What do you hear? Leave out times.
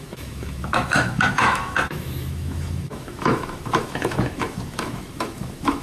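Hands handling a plastic toy claw machine: scattered clicks and knocks of plastic.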